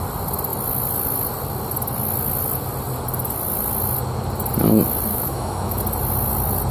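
Insects stridulating in the field. They make a high, buzzy trill that switches on and off in phrases of about a second, and each phrase starts with a stutter of quick ticks.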